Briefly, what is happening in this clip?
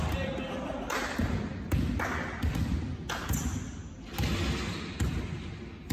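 Volleyballs being struck and bouncing in a reverberant sports hall.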